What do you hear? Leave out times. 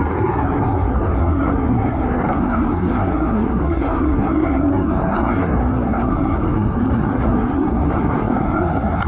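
Jet engines of a widebody airliner at takeoff thrust: a loud, steady rushing noise with a deep low end.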